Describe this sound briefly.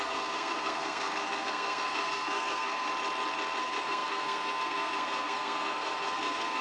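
8mm film projector running: a steady, fast mechanical clatter from the film-advance mechanism, with a constant whine from the motor.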